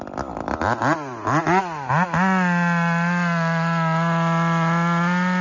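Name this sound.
chainsaw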